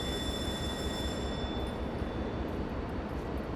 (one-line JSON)
{"title": "Paraguay, Montevideo, Departamento de Montevideo, Uruguay - Montevideo - Uruguay - Estación Central General Artigas", "date": "2000-10-18 14:00:00", "description": "Montevideo - Uruguay\nEstación Central General Artigas\nAmbiance départ d'un train", "latitude": "-34.90", "longitude": "-56.19", "altitude": "14", "timezone": "America/Montevideo"}